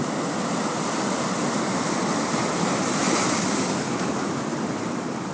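Rough sea surf breaking and washing over shoreline rocks, a steady rush of foaming water that swells to a crash a little past the middle and eases off toward the end.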